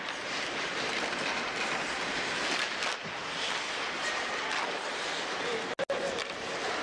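Ice hockey play: skates scraping the ice, with sticks and puck clacking and voices calling out over a steady rink hiss. The sound cuts out twice for an instant about five and a half seconds in.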